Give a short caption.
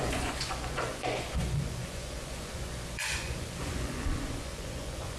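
Irregular small clicks and taps of a screwdriver working the screws out of a Dell XPS laptop's aluminium bottom panel, metal ticking against metal.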